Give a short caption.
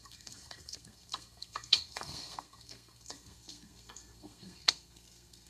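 Piglets drinking milk, lapping and suckling: scattered wet smacking clicks, a few of them sharper and louder.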